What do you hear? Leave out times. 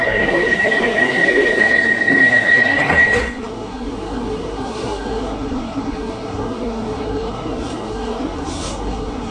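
Door-closing warning beeps on a London Overground Class 710 electric train.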